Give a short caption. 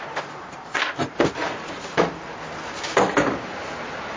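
Steel pry bar pulling old nails out of a reclaimed wooden board.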